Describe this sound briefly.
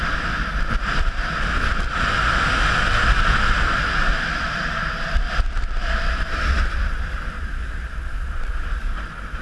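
Wind buffeting the microphone of a downhill skier's camera, a heavy low rumble, with the steady hiss of skis sliding over snow.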